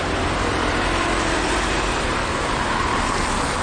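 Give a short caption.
City street traffic.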